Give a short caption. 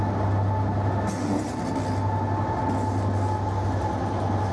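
Class 67 diesel locomotive's EMD two-stroke V12 engine running with a steady low drone as the train approaches and passes.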